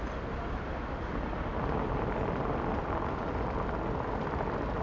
Berlin: Vermessungspunkt Maybachufer / Bürknerstraße - Klangvermessung Kreuzkölln ::: 29.05.2011 ::: 00:07
Berlin, Germany, 29 May 2011